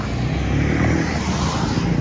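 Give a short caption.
A motor vehicle passing on the street.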